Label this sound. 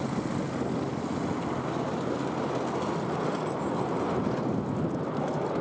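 miniature train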